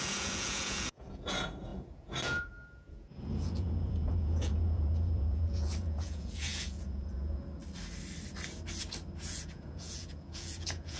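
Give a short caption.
Motor-driven cloth buffing wheel running steadily in two long stretches while an aluminium saw housing is polished on it. Between the stretches come sharp clicks and knocks of metal parts being handled.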